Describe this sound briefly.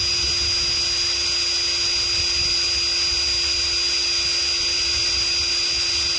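Handheld power drill running steadily with a small bit, drilling a pilot hole into a broken steel bolt in a truck air dryer housing.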